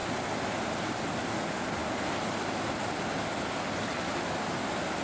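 Whitewater rushing steadily down an artificial concrete slalom channel, churning into standing waves around its obstacle blocks: a loud, even roar of turbulent water.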